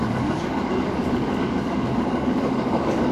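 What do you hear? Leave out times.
JR East 701-series electric train running at speed, heard from inside the passenger car: a steady rumble of wheels on the track with an even hum running through it.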